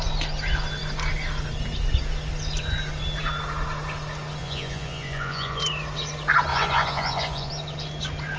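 Wild turkey gobblers gobbling: a short rattling gobble right at the start and a louder one about six and a half seconds in, with a fainter call around three and a half seconds in. Small birds chirp faintly in the background.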